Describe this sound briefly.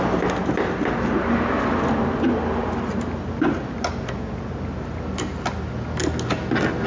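Small hand tools handled on a repair bench: repeated sharp clicks and taps as precision screwdrivers are picked up and set down and a metal spatula pry tool works against the phone's metal frame, with short rustles in between.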